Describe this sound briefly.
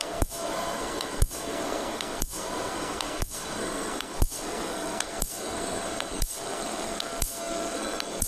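Er:YAG laser pulses ablating a bone sample.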